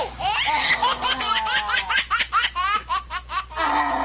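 Rapid high-pitched laughter, quick ha-ha syllables about four a second, breaking off briefly near the end and starting again.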